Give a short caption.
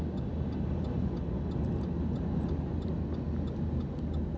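Freight train rolling across a steel railroad bridge: a steady, heavy low rumble with a faint regular ticking over it.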